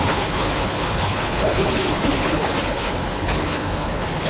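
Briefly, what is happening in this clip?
Pipe-inspection line running in a factory: a steady mechanical noise with a low hum and light rattling while sensor heads with metal rollers ride on an insulated pipe.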